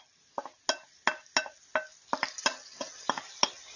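Spoon clicking against a metal pan in a steady rhythm, about three strikes a second, as rice and onions are stirred while toasting in oil; a faint sizzle comes up about two seconds in.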